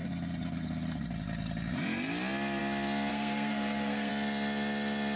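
Force 150 hp two-stroke outboard running under load on a water-brake dynamometer. About one and a half seconds in it is throttled up, its pitch rising and then holding steady at a higher speed. It does not open up any further: it is down on power, making only about 115 to 120 horsepower.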